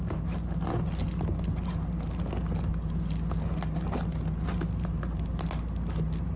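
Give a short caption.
Scissors cutting through clear packing tape along the seam of a cardboard box: scattered crackles, tearing and scrapes of tape and cardboard as the box is handled.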